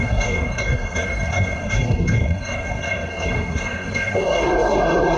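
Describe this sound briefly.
Level crossing warning bell ringing in evenly repeated strokes over the low rumble of a slowly approaching train.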